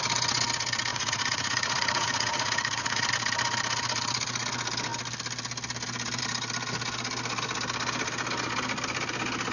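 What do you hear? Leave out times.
Electric motor driving a 1959 Meadows Mill 8-inch stone gristmill, running steadily with a constant hum while the millstones grind shelled corn fed in from the shoe.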